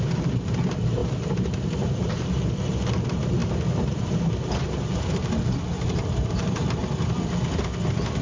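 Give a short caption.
Engine of a rail-converted Land Rover running steadily under way on 2 ft gauge track, with the rumble of its running gear, heard from inside the cab.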